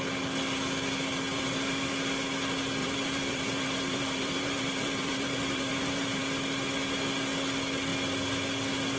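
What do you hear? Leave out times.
Countertop blender switched on, its motor rising quickly to speed and running steadily while it purées a chile de árbol salsa.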